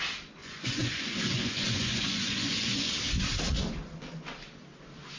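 Kitchen tap running for about three seconds, a steady hiss of water, with two low thuds near the end as it stops.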